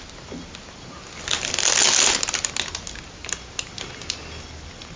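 Plastic piping bag crinkling as it is squeezed to pipe chocolate mousse, with a burst of rustling about one and a half to two and a half seconds in and a few faint clicks around it.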